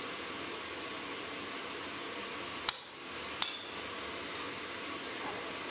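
Sledgehammer blows on steel while a drift is driven through the hardy hole of a striking anvil, each strike sharp with a metallic ring. There are two strikes about two and a half seconds in, then two quick ones close together near the end, over a steady background rush.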